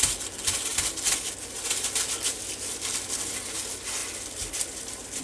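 Disposable plastic food-prep glove crinkling, with soft pats and scuffs, as a pork chop is pressed and turned in flour on a ceramic plate: a faint, light rustle with small ticks.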